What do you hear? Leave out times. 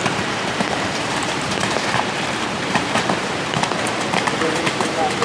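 Steady rain, with many scattered sharp ticks of drops striking an umbrella held over the microphone.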